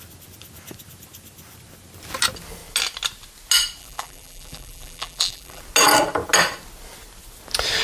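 A wrench and the metal parts of a high-pressure air compressor clinking and knocking as its filter cylinder is put back together. After a quiet start there are several short, sharp clinks from about two seconds in, the loudest pair near the end.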